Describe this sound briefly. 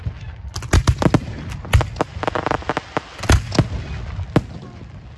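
Professional fireworks display mortars launching aerial shells: dozens of sharp reports at irregular intervals, often several in quick succession, with a rumbling haze of shell bursts and echoes between them.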